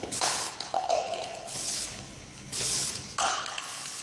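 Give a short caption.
Automatic labeling machine running.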